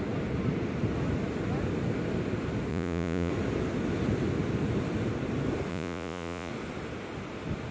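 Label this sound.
wind and surf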